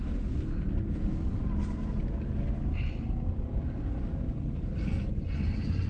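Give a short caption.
1967 Mercury Cougar's V8 engine running steadily at low speed, heard from inside the cabin with road noise.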